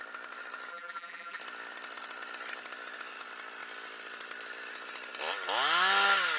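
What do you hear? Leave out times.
Stihl 200T top-handle two-stroke chainsaw running at full throttle while cutting deadwood, its pitch sagging and recovering under load.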